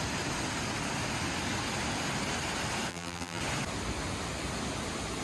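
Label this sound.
waterfall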